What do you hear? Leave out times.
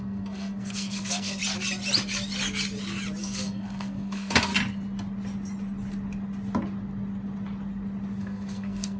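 Metal spatula scraping and tapping on a flat jianbing griddle.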